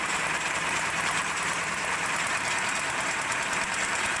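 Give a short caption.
Single-cylinder diesel engine of a concrete mixer running steadily.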